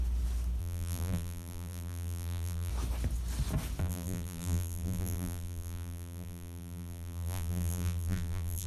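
German Pinscher puppy playing roughly with a plush puzzle toy on a padded sofa: irregular soft thumps, knocks and rustles as the toy is shaken, tossed and pawed, bunched into a few busy spells.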